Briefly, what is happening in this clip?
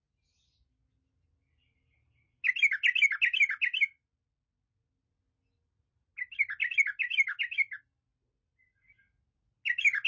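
Yellow-vented bulbul (trucukan) singing: a few soft chirps.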